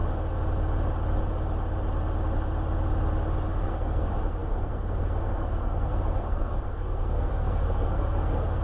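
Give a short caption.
Harley-Davidson Electra Glide Ultra Limited's V-twin engine running steadily under way, a continuous low rumble mixed with road and wind noise, with no change in revs.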